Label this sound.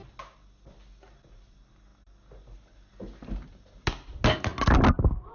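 falling objects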